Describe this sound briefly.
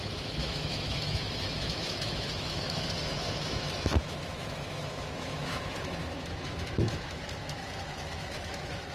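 N-scale model trains, a Minitrix ICM Koploper pair running in double traction, rolling along the track with a steady motor whine and wheel rumble and light ticking.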